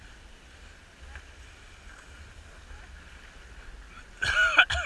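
Low steady rumble of wind and water on an action camera's microphone, then near the end a loud short burst of a person's voice.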